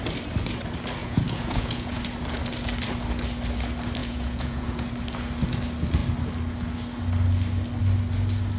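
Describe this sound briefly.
Hoofbeats of a ridden horse moving around an indoor arena on sand footing, a continuous run of soft hoof strikes.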